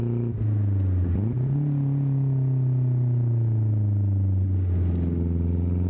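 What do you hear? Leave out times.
2010 Mazdaspeed3's turbocharged 2.3-litre four-cylinder through a 3-inch X-Force turbo-back exhaust with a single high-flow cat, pulling up through the revs under acceleration. The pitch drops sharply at a couple of gear changes and falls away slowly off the throttle in between.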